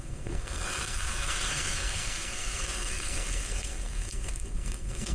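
Plastic scoop cutting through packed kinetic sand: a soft, grainy crumbling hiss for a couple of seconds, then a few sharp little clicks as the sand breaks apart and the scoop is lifted.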